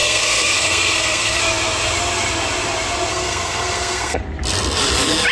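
Zipline trolley pulleys running along the steel cable: a steady hiss that slowly fades as the rider slows. It breaks off briefly about four seconds in, then near the end comes a person's loud, high-pitched, wavering scream.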